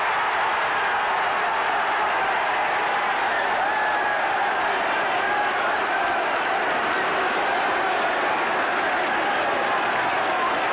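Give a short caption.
Football stadium crowd cheering after a goal, a steady, unbroken wall of voices.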